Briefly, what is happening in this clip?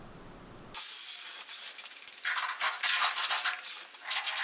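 Car body on a wheeled steel jig being rolled across a concrete floor, pulled with a trolley jack.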